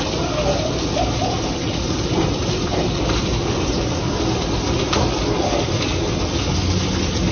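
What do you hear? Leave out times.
Salmon fillets frying in butter in a pan, a steady sizzle, with a few faint clicks and knocks now and then.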